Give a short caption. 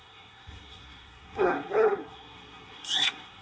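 Young beagle whining and yelping.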